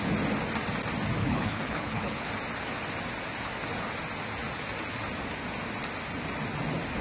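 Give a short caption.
Heavy cloudburst rain pouring down steadily in a dense hiss, with low rumbles of thunder swelling several times.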